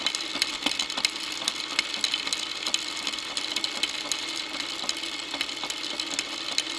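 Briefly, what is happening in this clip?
Motorcycle drive chain running with the engine in gear and the rear wheel spinning on a paddock stand, heard through a contact microphone as a steady mechanical run full of fast clicks and rattles.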